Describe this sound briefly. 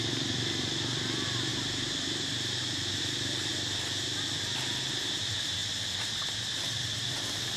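Steady high-pitched drone of insects chirring without a break.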